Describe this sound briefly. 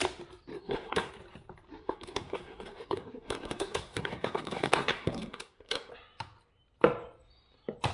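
Pocket knife blade cutting round a thin plastic drinks bottle to take its bottom off.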